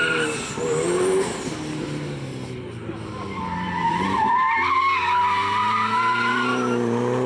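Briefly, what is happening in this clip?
1987 Shelby GLHS's turbocharged 2.2-litre four-cylinder revving up and down as the car is driven hard through an autocross course, with the tires squealing in several corners.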